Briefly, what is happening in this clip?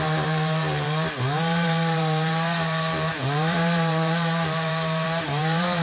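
Small two-stroke New West 628 chainsaw at full throttle cutting into a sengon trunk, its engine pitch wavering as the chain bites into the wood.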